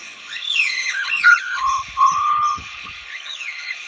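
Songbirds singing: a run of clear whistled notes gliding up and down starts about half a second in and settles into a held note, while short high chirps repeat throughout. A few low thumps come in the middle.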